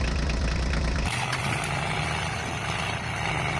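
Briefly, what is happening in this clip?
Steady engine-like running sound of a mini tractor.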